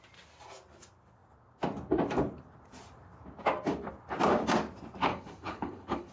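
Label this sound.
hammer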